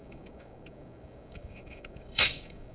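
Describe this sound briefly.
Carbonated drink can's pull tab opened: a sharp click.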